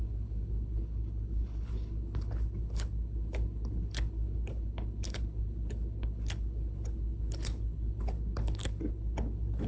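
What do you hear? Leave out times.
Hands working soft modelling clay and plastic containers.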